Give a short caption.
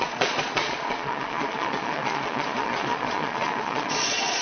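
1926 Burrell traction engine running steam on the belt.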